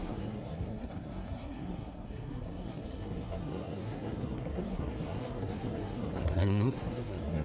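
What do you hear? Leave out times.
Wind buffeting the microphone of a drone in flight.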